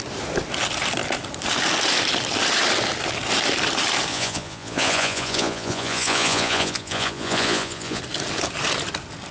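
Dry leaf litter rustling and crinkling in irregular bursts, loudest about one and a half to three and a half seconds in.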